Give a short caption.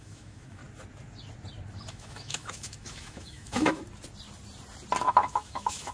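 Plastic clicks and knocks from a pool pump's strainer lid being opened by hand.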